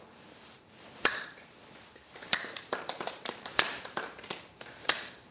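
A series of sharp, irregular taps or clicks over quiet room tone, a dozen or so, coming closer together in the middle.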